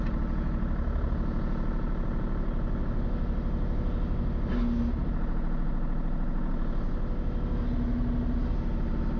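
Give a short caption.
Kubota KX033-4 mini excavator's three-cylinder diesel engine running steadily while the machine swings and moves its arm.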